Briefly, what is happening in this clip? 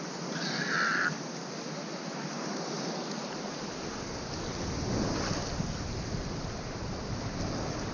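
Small waves washing through shallow surf, a steady hiss.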